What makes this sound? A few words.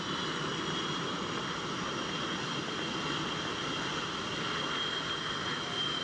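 jet engine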